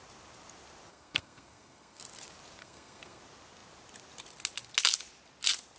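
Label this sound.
shovel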